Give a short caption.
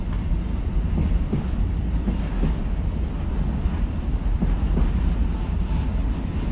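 Container freight train's wagons rolling steadily past, wheels on the rails giving a continuous low rumble with scattered clicks.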